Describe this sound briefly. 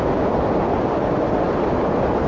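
Steady rushing white noise with slow, gentle swells in level.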